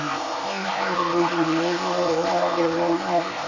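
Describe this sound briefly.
A motor running steadily, its pitch wavering slowly up and down.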